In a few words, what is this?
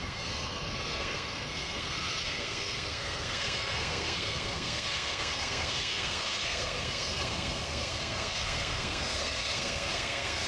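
jet engine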